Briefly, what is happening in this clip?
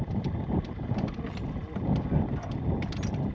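Wind buffeting the microphone as a gusty low rumble, with scattered knocks and clicks of handling.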